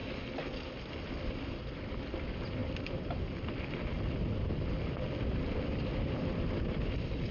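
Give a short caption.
Cannondale Jekyll full-suspension mountain bike riding down dry, dusty dirt singletrack: a low rumble of tyres on loose dirt and air rushing past, building steadily as speed rises, with a few sharp clicks and rattles from the bike.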